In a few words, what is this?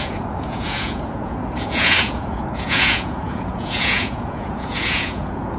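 broom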